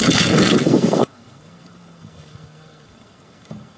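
Wind rushing over the microphone on open water, cutting off abruptly about a second in. After that it is very quiet, with only a faint low hum.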